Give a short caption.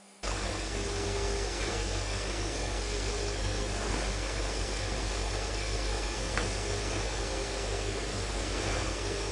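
Haas Multigrind CB CNC grinding machine running as it probes the teeth of a hob cutter.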